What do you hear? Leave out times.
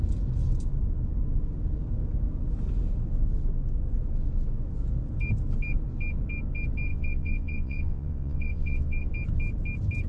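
Steady low engine and road rumble inside a car's cabin.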